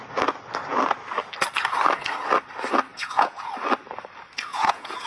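Crunching of milk-powder-coated block ice being chewed, close to the microphone: a rapid, irregular run of sharp crunches and crackles.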